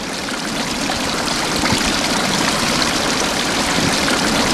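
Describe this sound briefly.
Steady rush of flowing creek water, shifting in tone a couple of times.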